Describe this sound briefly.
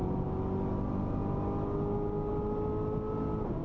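Chevrolet Corvette C7 Z06's supercharged 6.2-litre V8 under hard acceleration.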